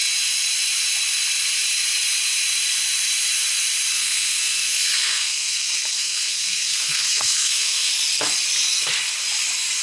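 Water from a handheld shower head spraying onto a tiled floor and a wet kitten: a steady hiss, with a few short knocks near the end.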